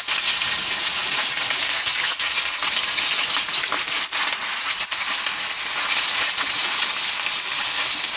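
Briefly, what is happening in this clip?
Whole bilong-bilong (moonfish) frying in hot oil in a wok.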